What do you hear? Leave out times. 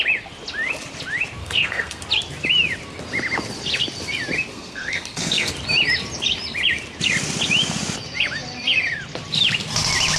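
Wild birds chirping steadily, many short calls overlapping. A few sudden bursts of noise cut across them.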